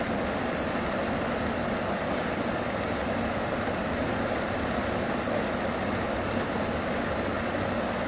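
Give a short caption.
Steady road and wind noise inside the cabin of a Mercedes-Benz O-500RSDD double-decker coach cruising on the highway.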